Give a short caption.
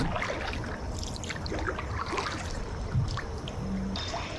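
Kayak paddle strokes dipping and splashing in calm river water, with dripping between strokes.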